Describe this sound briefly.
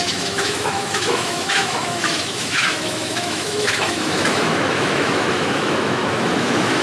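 Water from a garden hose splashing as a horse is hosed down, with scattered sharp taps and knocks.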